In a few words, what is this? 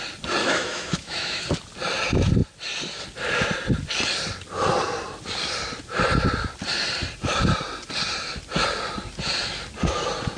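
breathing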